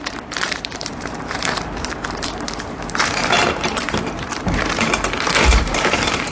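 Plastic biscuit wrapper crinkling and biscuits snapping as they are broken into pieces and dropped into a steel mixer-grinder jar, with small crackles throughout and a dull knock a little before five and a half seconds in.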